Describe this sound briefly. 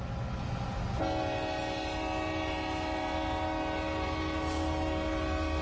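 Diesel locomotive's air horn blowing a series of about seven blasts, some long and some short.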